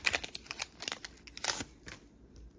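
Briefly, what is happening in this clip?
Foil wrapper of a Pokémon trading-card booster pack crinkling in the hands.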